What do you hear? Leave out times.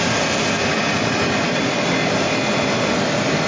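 CNC milling machine running steadily.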